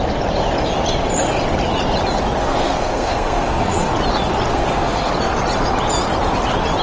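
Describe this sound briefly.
Steady rushing wind and road noise from a camera travelling along a road, swelling and easing a few times, with faint short high chirps or ticks scattered through it.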